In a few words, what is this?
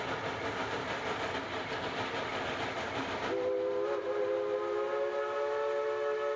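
steam locomotive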